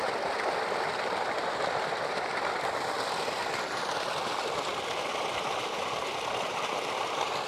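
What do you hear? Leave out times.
Water from an irrigation pump's outlet pipe gushing into a concrete tank and spilling over its lip: a loud, even rush.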